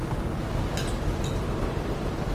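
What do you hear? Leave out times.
Steady room hiss and hum, with a few faint, sharp clicks from a laptop being operated.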